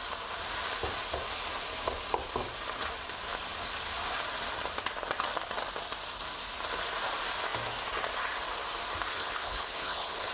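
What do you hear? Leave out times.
Wide rice noodles with chicken, squid and egg sizzling over high heat in a non-stick wok, the sizzle steady throughout, with scattered scrapes and taps of a wooden spatula turning them. The noodles are being left to char on the pan.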